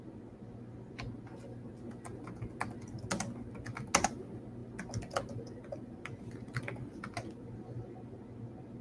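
Computer keyboard typing: faint, irregular key clicks that start about a second in and die away near the end.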